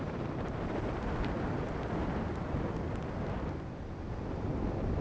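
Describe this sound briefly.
Strong storm wind buffeting the microphone in a steady low rumble, over the rush of heavy surf breaking on the beach.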